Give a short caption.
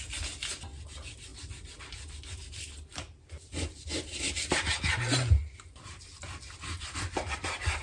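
Chef's knife chopping yellow onions on a plastic cutting board.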